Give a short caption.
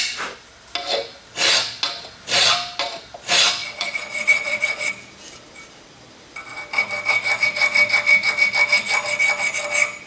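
Hand file rasping on a small steel bar clamped in a vise.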